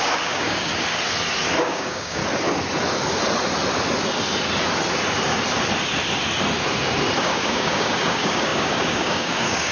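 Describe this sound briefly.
Pressure-washer water jet spraying onto a car's wheels and tyres, rinsing off foamed wheel cleaner.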